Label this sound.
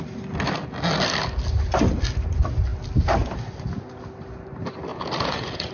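dolly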